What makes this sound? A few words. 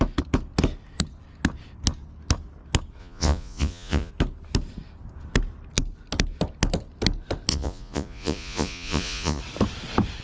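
knocking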